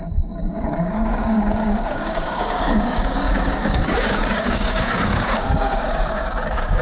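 Scale RC rock crawler's 21T 550 brushed electric motor and geared drivetrain whining steadily as it crawls over rock. The sound grows louder and harsher about three and a half to five and a half seconds in.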